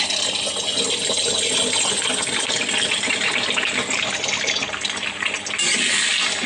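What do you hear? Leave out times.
Eggs hitting hot oil in a metal kadai and sizzling steadily.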